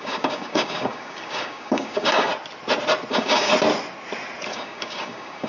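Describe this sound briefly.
Butter being rubbed by hand into the cavities of metal cookie-mold trays: irregular rubbing and scraping strokes, with occasional sharp knocks against the trays.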